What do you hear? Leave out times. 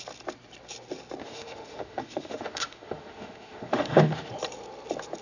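Needle-nose pliers and hands working spade connectors off a circuit breaker's terminals in a plastic air-mover housing: small clicks, scrapes and rattles.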